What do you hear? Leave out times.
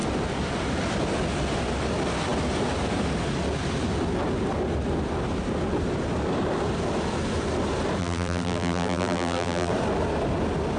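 Heavy, rough surf breaking and rushing over a rock seawall, a continuous loud wash of churning water, with strong wind buffeting the microphone in a low rumble that comes and goes.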